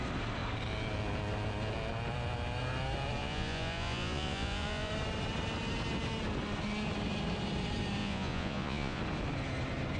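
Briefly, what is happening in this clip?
Onboard sound of a ROK GP 125cc two-stroke TaG kart engine racing hard. Its pitch climbs along the straights and drops away as it slows for corners, over and over.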